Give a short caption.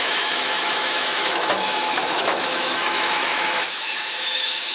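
Sawmill machinery running: a large circular head saw spinning with a steady whine while logs are fed through and sawn.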